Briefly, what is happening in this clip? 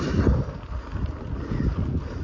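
Wind buffeting the microphone over the rumble of bicycle tyres rolling on a dirt trail, with frequent small knocks and rattles from the bike over bumps.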